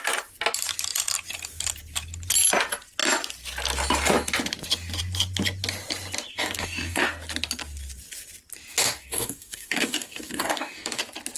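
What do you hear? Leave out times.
Irregular clinks and knocks of metal tools being handled on a steel bench.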